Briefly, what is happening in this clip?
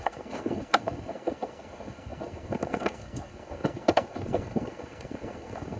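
Phillips screwdriver backing screws out of the plastic base of a bread maker.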